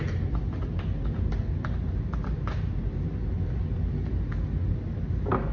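Tarot deck being shuffled and handled by hand: scattered soft clicks and slides of cards over a steady low hum, with a brief vocal sound near the end.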